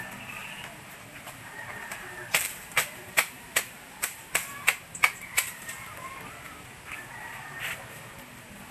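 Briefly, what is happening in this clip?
A machete chopping bamboo.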